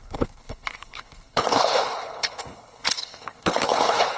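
Pistol fired one-handed at balloon targets: a loud shot about one and a half seconds in, then more shots around three seconds and near the end, the later ones coming in close pairs, each with a ringing tail. Lighter clicks of gun handling come before and between the shots, as part of clearing a stoppage with one hand.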